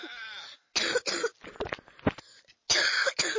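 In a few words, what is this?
cough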